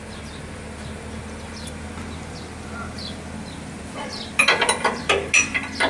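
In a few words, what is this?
spanner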